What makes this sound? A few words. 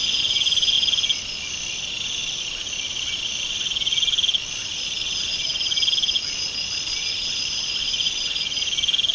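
insects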